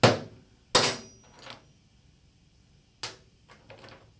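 About six sharp metallic clanks and clinks as bolts, nuts and a cordless driver are handled on the mower's steel deck and in a metal parts dish, the loudest two in the first second, one ringing briefly.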